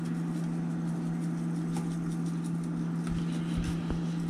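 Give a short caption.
Seasoning shaken from a small spice shaker, its grains pattering faintly onto fish fillets in a glass baking dish, over a steady low hum.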